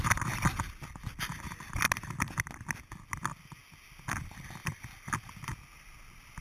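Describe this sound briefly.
Vehicle driving slowly over a rough, sandy road, heard from inside the cab.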